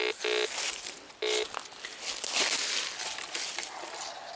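Metal detector giving three short beeping target tones, two in quick succession and a third about a second later, signalling a metal target that is taken to be another can pull-tab. A brief rustling noise follows about halfway through.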